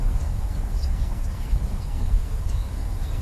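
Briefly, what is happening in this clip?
Outdoor ambience: a steady low rumble with faint, scattered high-pitched bird chirps.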